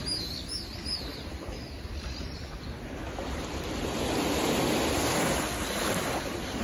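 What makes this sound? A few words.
sea waves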